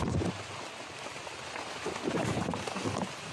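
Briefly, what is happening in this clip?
Steady rain falling on broad leaves of dense tropical vegetation. It is an even patter.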